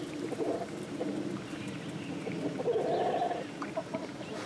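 Domestic hens clucking quietly, with one louder, drawn-out call about two and a half seconds in.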